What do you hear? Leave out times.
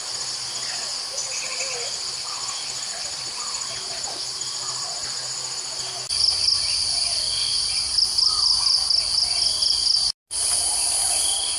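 Steady chorus of insects, crickets or cicadas, shrilling high and constant, with a few faint bird chirps.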